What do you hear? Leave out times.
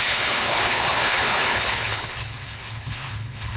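Water poured into a hot wok, hissing and sizzling as it hits the metal and flashes to steam.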